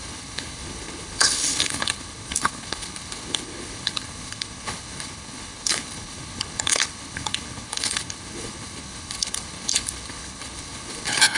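Small plastic toy figure and its clear plastic wrapper being handled: scattered small clicks and crinkles, some in quick clusters, as the figure is pressed onto its base.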